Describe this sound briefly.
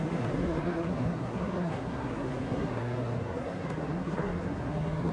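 Outboard-powered boats running past at speed: a low engine drone over the rush of wake and waves.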